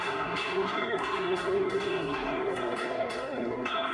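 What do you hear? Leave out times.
Bronze church bells rung close up in the tower in a rapid festive repique, their clappers pulled by hand-held ropes, many strikes overlapping into a continuous loud peal.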